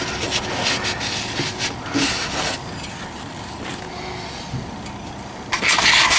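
Hand wiping the oil filter mounting surface on an ATV engine block, making scattered rubbing and scraping noises, with a louder rustle about five and a half seconds in.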